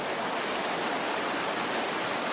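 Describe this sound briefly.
Fast-flowing stream rushing over rocks in shallow rapids: a steady, even rush of water.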